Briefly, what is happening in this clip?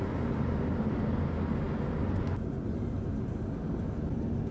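Steady road and wind noise inside a moving car's cabin at motorway speed, mostly a low rumble with a hiss on top.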